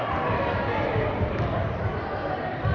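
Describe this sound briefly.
Basketball bouncing on a gym's hardwood floor under constant crowd chatter and shouting, echoing in a large gym.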